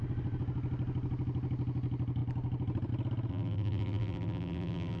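Cruiser motorcycle engine running steadily while riding along the road, its exhaust pulses even and unbroken.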